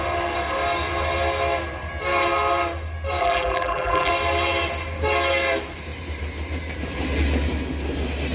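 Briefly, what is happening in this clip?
Union Pacific SD70M's Nathan K3HA five-chime air horn sounding a horn salute at a grade crossing as the locomotive approaches.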